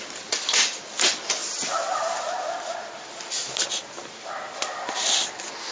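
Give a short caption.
Trading cards being handled close to the microphone.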